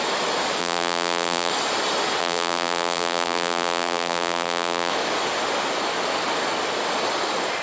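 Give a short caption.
A fast-flowing river rushing over boulders and rapids, a steady, loud rush of water.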